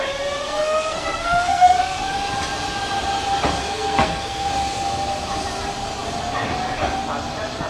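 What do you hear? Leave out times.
Hanshin 5500-series electric train pulling away.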